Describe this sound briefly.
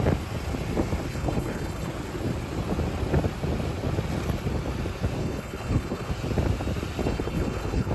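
Ride on a motorbike through city traffic: wind buffeting the microphone over engine and road noise, with the rumble of surrounding traffic.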